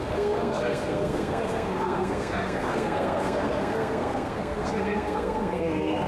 Passage des Arbalétriers, Saint-Denis, France - Centre Commercial Basilique
This recording is one of a series of recording mapping the changing soundscape of Saint-Denis (Recorded with the internal microphones of a Tascam DR-40).